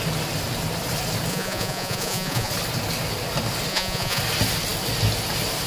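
Mutton pieces sizzling in a kadhai over a low gas flame, a steady frying hiss, with a few light knocks of the wooden spatula as the meat is stirred and browned.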